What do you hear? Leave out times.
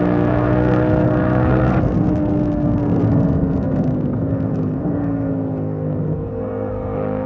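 KTM 890 Duke R parallel-twin engine under way.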